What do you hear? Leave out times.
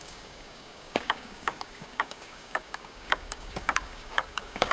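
Table tennis rally.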